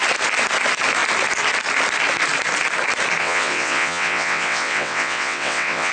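An audience of several dozen people clapping, continuous applause.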